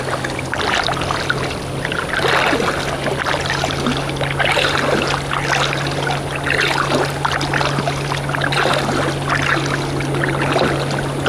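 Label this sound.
kayak paddle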